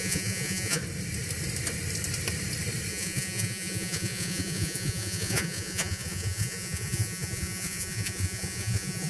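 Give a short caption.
Wood fire of split logs burning: scattered sharp crackles and pops over a steady low rumble.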